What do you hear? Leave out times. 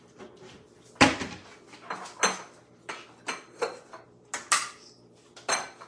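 Kitchen clatter: a string of sharp knocks and clinks, about ten at uneven intervals, as pots, dishes and cupboard doors are handled.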